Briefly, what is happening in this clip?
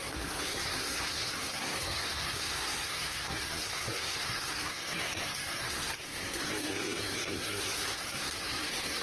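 Food sizzling steadily as it fries in a pan, with a few light clicks.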